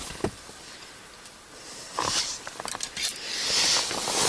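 A few faint clicks and knocks over a quiet background, with a rising rush of hissing noise near the end.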